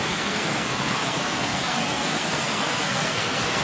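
Creek water rushing over small rock cascades: a steady, even rush of water.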